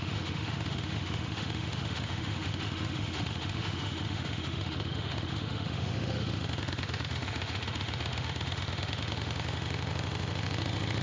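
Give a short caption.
Harley-Davidson Sportster V-twin idling steadily.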